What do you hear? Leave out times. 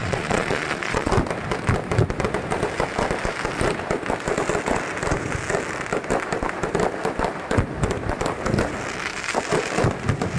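Aerial fireworks in a dense, continuous barrage: rapid bangs and crackling bursts overlapping with no break.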